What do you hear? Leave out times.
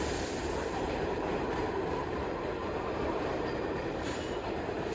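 New York City Subway 1 train pulling away.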